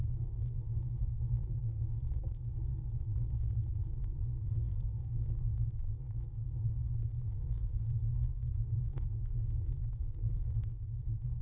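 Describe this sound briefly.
Steady low rumble of a road bike's tyres rolling on tarmac, carried through the frame to a camera mounted down by the rear wheel, with faint scattered ticks.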